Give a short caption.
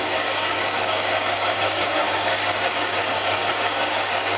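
Band saw running with its blade cutting through timber, the cheeks and shoulders of a bridle-joint tenon: a steady motor hum under the hiss of the cut, which swells and eases several times as cuts start and finish.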